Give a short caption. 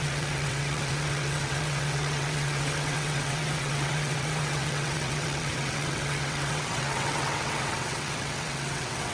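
Christ GENIUS C160 rollover car wash running.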